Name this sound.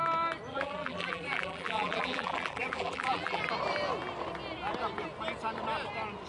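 crowd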